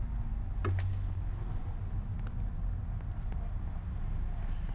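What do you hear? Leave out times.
London double-decker bus heard from on board: engine and road rumble as the bus drives and slows to a stop.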